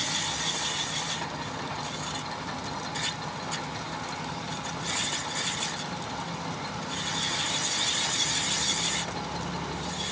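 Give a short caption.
Metal lathe running while a boring bar cuts the inside of a spinning steel motorcycle-hub workpiece: a steady machining noise with high-pitched cutting tones.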